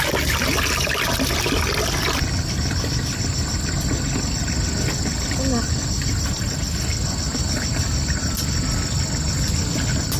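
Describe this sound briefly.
Water trickling from a pipe into a plastic basin as a plucked duck is rinsed in it.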